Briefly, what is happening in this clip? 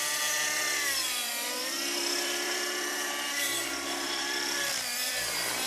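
Nitro glow engine and rotors of an Aeolus 50 radio-controlled helicopter in aerobatic flight, the engine note repeatedly rising and falling in pitch through the manoeuvres.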